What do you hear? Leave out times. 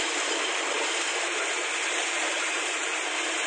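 Concrete pump running steadily while it pushes concrete out through its hanging delivery hose: a continuous, even machine noise.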